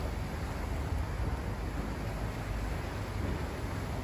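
Steady low rumble of a boat under way, with wind noise on the microphone.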